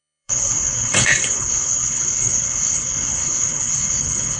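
Steady high-pitched chirring of crickets, starting after a moment of dead silence. A sharp click sounds about a second in, followed by a fainter one.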